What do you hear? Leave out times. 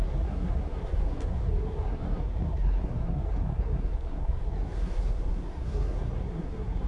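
Land Rover Defender 90's 2.2-litre four-cylinder turbodiesel pulling the vehicle along at a steady speed, heard from inside the cabin as an even low drone mixed with road and wind noise.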